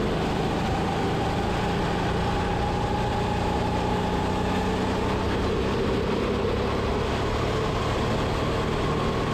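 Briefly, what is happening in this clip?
Kart engine heard from the driver's seat, running under load with its pitch climbing slowly as it gathers speed.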